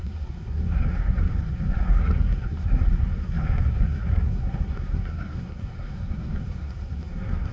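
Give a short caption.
Wind rumbling on the microphone, with three spells of choppy, honking bird calls, likely geese calling, over it.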